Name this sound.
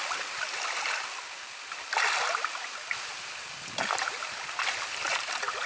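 kayak paddle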